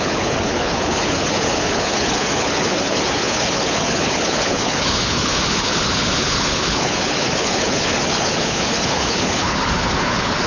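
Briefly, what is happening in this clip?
Rushing river water over rapids and a small weir waterfall, a steady dense hiss.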